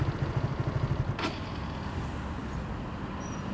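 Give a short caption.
City street traffic.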